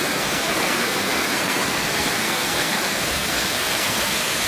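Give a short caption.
A waterfall rushing steadily, water spilling over rock into a plunge pool, as an even, unbroken hiss.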